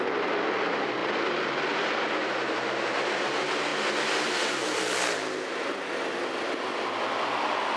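Superbike engines running loud and echoing through a road tunnel, with one machine passing close about five seconds in, its pitch dropping as it goes by.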